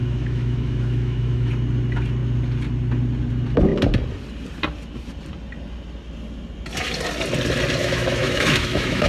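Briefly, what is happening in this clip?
Hot water being poured off boiled grapes from a stainless steel pot into a sink.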